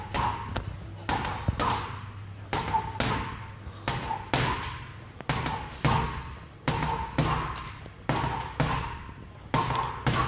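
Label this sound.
punching bag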